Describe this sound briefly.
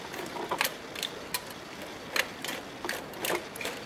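Crumpled aluminium foil crinkling and straw rustling in irregular short crackles as a young least weasel moves about underneath.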